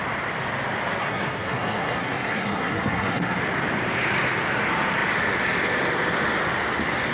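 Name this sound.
traffic noise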